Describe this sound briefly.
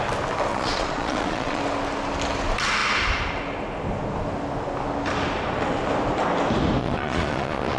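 Inline hockey play heard up close while skating: skate wheels rolling on a plastic sport-court floor, with scattered stick and puck knocks.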